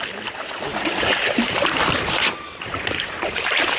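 Hooked bass thrashing and splashing at the surface beside the boat, a run of sharp splashes with the loudest about two seconds in.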